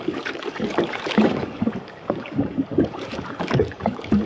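Water lapping and slapping against the hull of a jet ski, with irregular short knocks and clicks.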